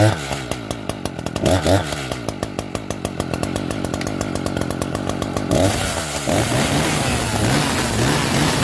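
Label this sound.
chainsaw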